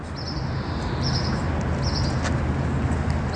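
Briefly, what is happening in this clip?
Outdoor ambience fading in from silence: a steady low hum and hiss.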